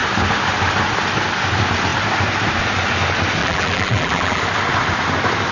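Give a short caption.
A narrow waterfall pouring steadily into a rock pool, an even splashing rush of water.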